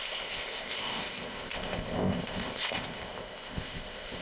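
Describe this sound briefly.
Fly reel being worked while a hooked fish is played from a small boat.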